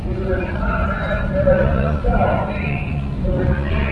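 A man speaking over a public-address system, heard at a distance, over a steady low rumble.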